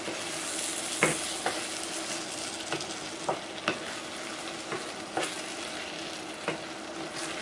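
Wooden spatula stirring chicken pieces in a thick orange sauce in a frying pan, knocking against the pan now and then with short sharp clicks, over a faint steady sizzle of the simmering sauce.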